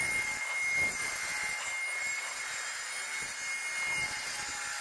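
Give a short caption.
Skew chisel shaving a maple spindle turning on a foot-powered pole lathe: a rasping wood cut in repeated strokes.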